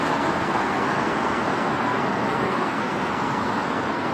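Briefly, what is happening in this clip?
Steady road traffic noise from cars passing on a multi-lane road beside the underpass.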